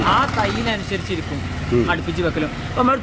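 A man speaking, with a low steady rumble underneath.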